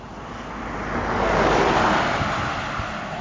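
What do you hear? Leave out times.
A road vehicle passing close by.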